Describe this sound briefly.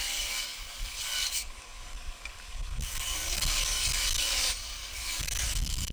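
Table saw ripping poplar boards into strips: the motor runs steadily while the blade cuts the wood.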